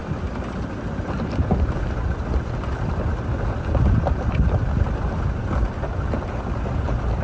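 A vehicle driving along a rough forest track: a steady low rumble with irregular knocks and jolts.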